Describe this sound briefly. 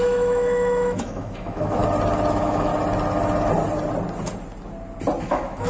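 Richpeace automatic tufting sewing machine stitching tacks into a round cushion.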